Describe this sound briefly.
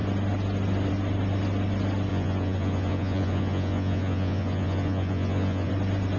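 Motorboat engine running steadily at towing speed, a constant low drone, over a steady rush of wake water and wind.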